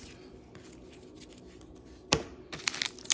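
Trading cards sliding against one another in the hand, then a single sharp tap as the card stack is set down on the table. From about two and a half seconds in comes the dense crinkle of a foil booster-pack wrapper being handled.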